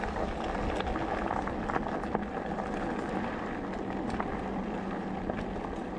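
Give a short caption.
Haibike electric mountain bike ridden along a gravel forest track: tyres rumbling over the gravel and a steady hum from the drive.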